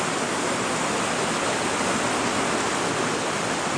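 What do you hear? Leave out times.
Steady rush of whitewater churning down a kayak course.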